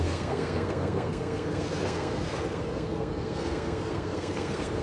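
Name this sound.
ship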